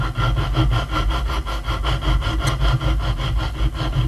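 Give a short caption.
Hand files scraping back and forth over the edges of small mild-steel brackets clamped in a vise, in steady repeated strokes.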